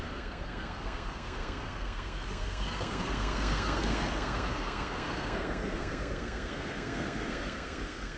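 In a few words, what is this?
waves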